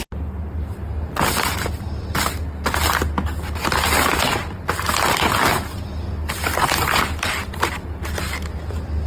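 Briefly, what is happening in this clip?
Plastic pouches of dog dental chews crinkling as hands handle them, in irregular rustling bursts over a faint low hum.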